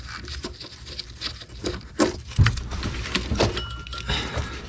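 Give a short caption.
Irregular metallic clicks, clinks and knocks of hand work on an engine: tools and loosened valve cover bolts being handled as the valve cover of a GM 3.6L V6 is worked off.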